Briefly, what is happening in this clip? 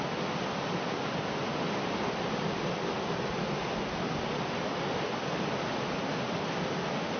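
Waterfall: water falling and splashing in a steady, even rush that does not change.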